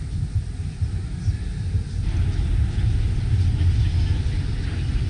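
Low, rumbling background noise of a large exhibition hall, without any clear engine note, getting somewhat louder about two seconds in.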